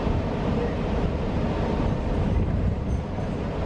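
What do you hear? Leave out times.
Cabin sound of a 2022 New Flyer Xcelsior XE40 battery-electric city bus with a Siemens ELFA2 drive, riding along: steady road and tyre rumble with a few steady tones from the electric drive running through it.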